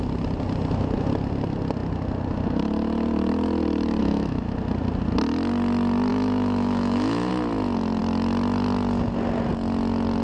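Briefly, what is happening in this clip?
Off-road vehicle engine running under way, its pitch rising and falling again and again as the throttle is worked.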